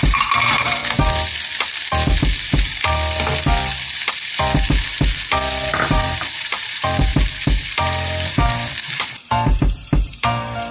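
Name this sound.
frying pan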